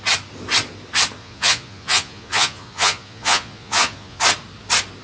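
A paintbrush stroking paint onto a canvas in quick, even strokes, about two a second, each a short rubbing brush sound.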